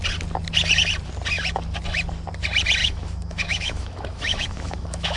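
A baitcasting reel cranked in short bursts, about one a second, while a topwater walking bait is worked with rod twitches and slack reeled in between. A steady low hum runs underneath.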